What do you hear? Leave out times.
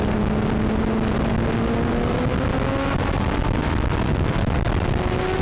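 Suzuki GSX-R600 K7's inline-four engine at high revs, heard on board under heavy wind rush.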